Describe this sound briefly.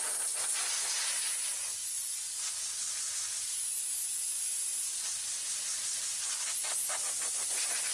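Garden-hose spray nozzle hissing as water is sprayed onto the cured fiberglass patch of a Jeep hardtop.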